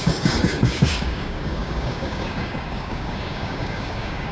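Container freight train rolling along the track: a quick run of clacks in about the first second, then a steady rolling rumble of the wagons.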